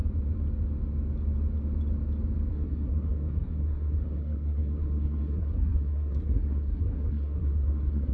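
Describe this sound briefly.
A vehicle on the road: steady engine drone over a low road rumble.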